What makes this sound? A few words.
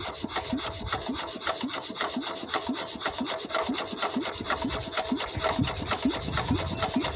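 scraping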